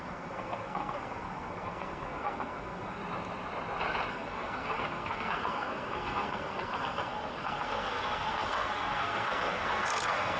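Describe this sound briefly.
Ohmi Railway two-car electric train (set 809F) passing.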